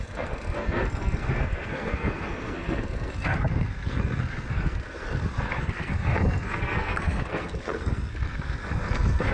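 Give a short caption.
Mountain bike rolling over loose rock and gravel, tyres crunching and the bike rattling and knocking over bumps, under constant wind rumble on the camera's microphone.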